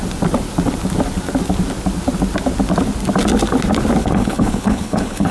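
Wire balloon whisk clicking and tapping against a glass mixing bowl while stirring egg yolks into meringue, with soft wet sounds of the mixture. The clicks come irregularly and get busier and louder about halfway through.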